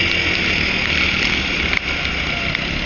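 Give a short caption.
Onboard sound of an ice go-kart's small engine running hard, its pitch rising and falling slowly as the throttle changes, with frequent sharp clicks and knocks throughout.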